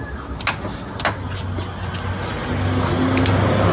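Two sharp clicks about half a second apart, then two fainter ones: a switch inside a GEM electric car being flipped to turn on its green underglow lights. A low steady hum grows a little louder in the second half.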